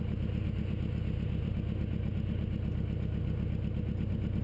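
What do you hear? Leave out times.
Suzuki GS850's air-cooled inline-four engine idling steadily at a stop.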